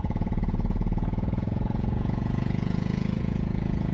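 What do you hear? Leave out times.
Microcar's motorcycle engine running loud with no muffler fitted, which makes it very noisy. It is heard first from inside the cabin while driving.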